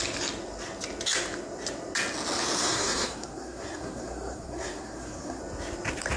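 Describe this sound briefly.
Matchbox handled, with a few light clicks.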